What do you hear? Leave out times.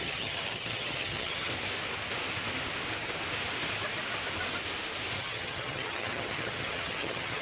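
Small waterfall crashing into a rock pool at close range: a steady, even rush of water.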